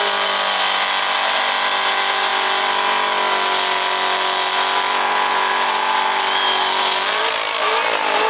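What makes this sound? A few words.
car engine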